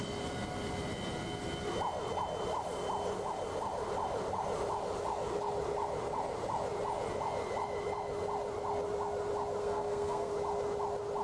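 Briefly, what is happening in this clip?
A warbling warning siren repeating rapidly.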